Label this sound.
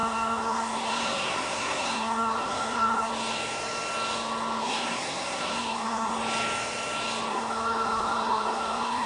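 electric motor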